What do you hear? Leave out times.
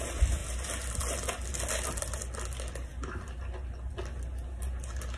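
Plastic bread bag crinkling and rustling as it is handled and opened.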